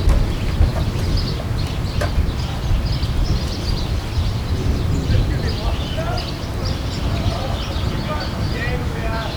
Hysop Rd, Chase, BC, Canada - Storm
31 July 2018